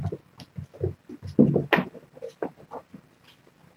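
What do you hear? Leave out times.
Kittens scampering and pouncing in play.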